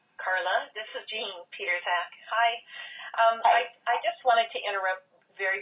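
A person speaking continuously over a telephone line, with thin, phone-quality sound.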